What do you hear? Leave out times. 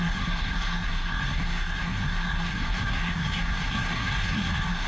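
Harley-Davidson Dyna Fat Bob's air-cooled V-twin engine running steadily at freeway cruising speed, heard from a camera mounted on the bike.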